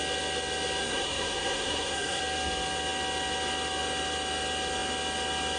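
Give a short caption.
CNC milling machine spindle driving a 1/4-inch three-flute solid carbide helical end mill as it slowly feeds down and cuts into a bore in a metal part.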